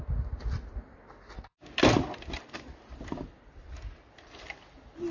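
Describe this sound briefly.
A series of sharp blows on wood.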